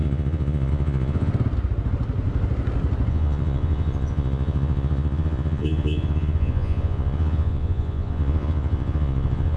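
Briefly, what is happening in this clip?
Royal Enfield Thunderbird 350's single-cylinder engine running steadily as the motorcycle rides through traffic.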